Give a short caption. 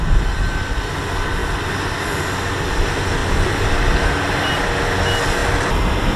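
Kubota M6040SU tractor's diesel engine running hard as the tractor drives through deep, sticky mud, its mud-caked tyres churning in the ruts.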